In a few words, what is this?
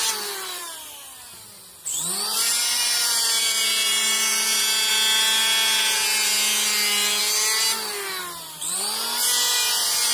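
electric planer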